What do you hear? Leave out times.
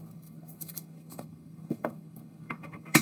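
Green tape being peeled and picked off a metal lathe gib by hand: scattered small crackles and clicks.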